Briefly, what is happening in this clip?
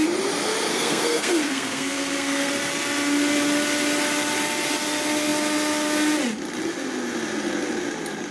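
Vitamix blender running at high speed, blending ice and lemonade into a slushy.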